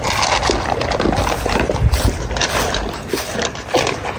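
A puppy eating dry kibble from a stainless steel bowl: irregular crunching and the kibble clicking against the metal.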